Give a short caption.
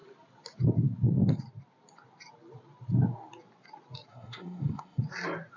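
Hands mixing chopped onion, green chillies and herbs in a steel bowl.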